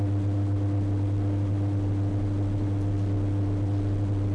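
Steady, loud electrical hum of TIG welding on Hastelloy pipe at about 93 amps: the arc and welding machine drone without a break.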